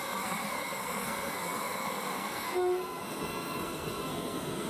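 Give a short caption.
Electric multiple-unit trains at a station platform. First a Class 387 approaches with a steady whine from its traction equipment.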